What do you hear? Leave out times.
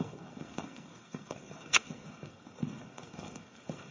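A horse's hoofbeats on soft dirt arena footing as it canters on the lunge line, faint and irregular.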